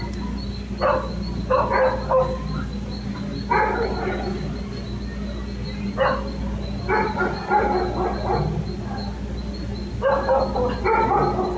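A dog barking in short bursts, several bouts spread through, over a faint steady hum.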